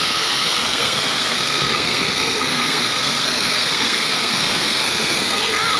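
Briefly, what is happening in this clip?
Waterfall pouring close by onto rock and into a pool: a loud, steady rush of falling water.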